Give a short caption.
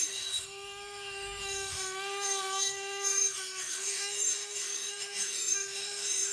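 Small DC-motor mini grinder running at speed with a steady high whine that sags a little in pitch now and then as the blade is pressed on, under a gritty hiss of the disc grinding the steel of a rusty knife.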